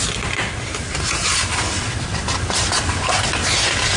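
Pages of a hardcover picture book being turned by hand: several short paper rustles and flaps.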